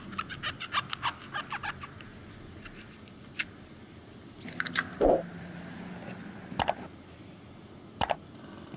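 Knife prying coconut meat away from the shell: a quick run of cracking clicks at first, then scattered clicks, a heavier knock about five seconds in, and two sharp double clicks later on the wooden table.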